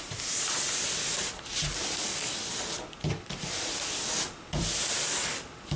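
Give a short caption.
A hand rubbing and smoothing across the back of a diamond painting canvas laid on a table to flatten it: repeated papery rubbing strokes with short pauses between them.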